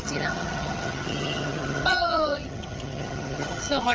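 Steady low rumble of city street traffic, with a brief loud tone falling in pitch about two seconds in.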